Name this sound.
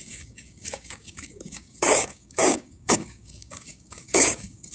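tissue paper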